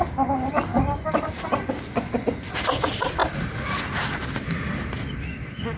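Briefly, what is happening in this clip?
Aseel roosters clucking in short, low calls.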